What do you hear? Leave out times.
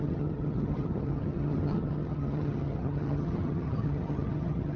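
Inside an X60 (Alstom Coradia Nordic) electric commuter train running at speed: a steady rumble of wheels on rail.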